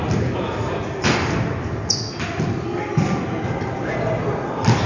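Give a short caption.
Basketballs bouncing on a hardwood gym floor, irregular thuds echoing in a large gymnasium, over background voices.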